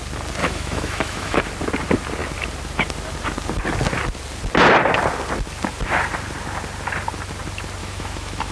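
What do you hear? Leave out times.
Gunshots in a western shootout on an old film soundtrack.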